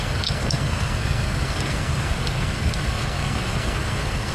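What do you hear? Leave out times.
Small metallic clicks from a motorcycle drum brake shoe pair and its return springs being handled.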